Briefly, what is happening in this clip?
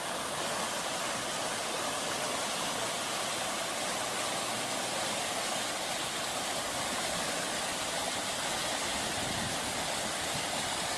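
Muddy floodwater rushing down a rocky wadi bed, a steady, unbroken rushing noise: the river in spate after heavy rain.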